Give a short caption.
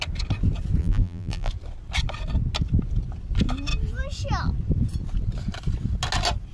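Scattered sharp knocks and clicks over a low rumble.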